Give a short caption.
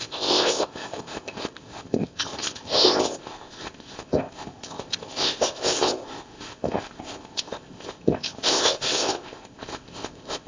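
Close-up crunching bites into a slice of watermelon taken right down near the rind, with chewing between them.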